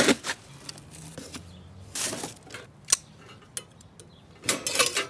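Handling noise from unpacking a flat-packed metal wire cage: a plastic wrapping sheet rustles, and the metal panels clink and scrape against each other in a few short bursts and sharp clicks.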